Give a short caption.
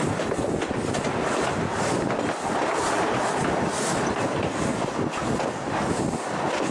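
Train running at speed, heard from a coach window: a steady dense rush with the clatter of wheels over the rails.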